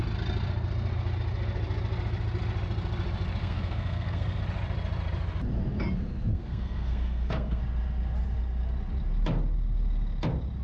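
Heavy diesel truck engine running at idle, a steady low hum. In the second half a series of sharp knocks comes about once a second.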